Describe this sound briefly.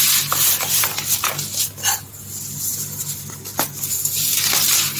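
Hands crushing and crumbling chunks of baking soda: a dry, crunchy crackling that comes in several bursts with short pauses between them.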